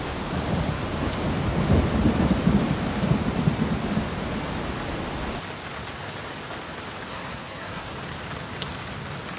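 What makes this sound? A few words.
thunderstorm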